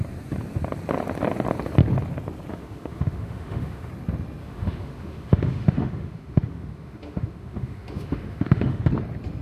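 Aerial fireworks bursting in a rapid, irregular series of bangs and crackles over a low rumble, with the loudest reports about two, five and a half and nine seconds in.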